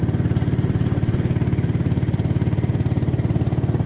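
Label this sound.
boat engine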